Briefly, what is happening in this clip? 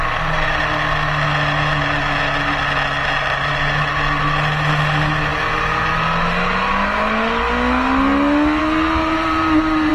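BMW S1000RR's inline-four engine running hard on track. Its note holds steady.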